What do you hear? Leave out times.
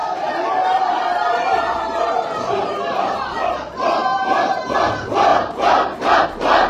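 Groomsmen chanting and shouting together while the crowd cheers.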